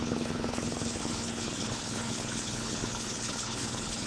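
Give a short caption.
Homemade circular sawmill running steadily while its large blade rips an old waru (sea hibiscus) log lengthwise into boards.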